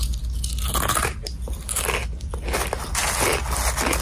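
Dry Frosted Flakes cereal crunching as it is chewed, a quiet string of irregular crunches.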